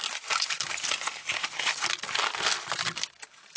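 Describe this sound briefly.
Cardboard box and packaging being opened and unpacked by hand: irregular rustling, crinkling and tearing, with occasional knocks as parts are set down on the table.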